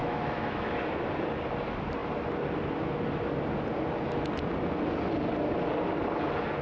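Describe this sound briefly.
MBB Bo 105 helicopter in flight: a steady rotor and twin-turbine noise with a constant tone running through it.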